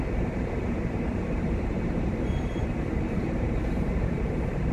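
Steady low drone of a large chemical tanker's machinery while the ship is underway, with a brief faint high beep about two and a half seconds in.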